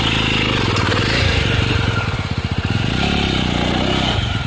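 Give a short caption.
Jawa 42 motorcycle's single-cylinder engine pulling at low speed through deep mud ruts. The engine note rises and falls as the throttle is opened and closed, with a few brief dips as the rider eases off.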